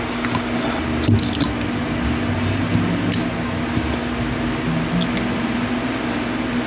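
Carving knife cutting into a basswood block by hand: scattered small clicks and snicks of the blade in the wood, with one louder knock about a second in. A steady low hum runs underneath.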